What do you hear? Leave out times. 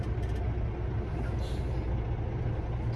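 Semi-truck's diesel engine running with a steady low rumble.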